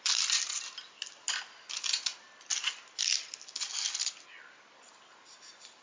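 Crispy deep-fried rice paper (rice-paper tangsuyuk) crackling in several crunchy bursts as pieces are moved onto a plate, with a couple of light knocks of utensils against the dish.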